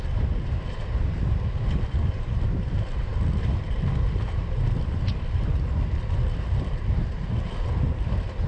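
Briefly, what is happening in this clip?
Wind rushing over the microphone of a handlebar-mounted camera on a moving road bike, a steady low buffeting rumble.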